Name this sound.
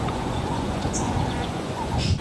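bird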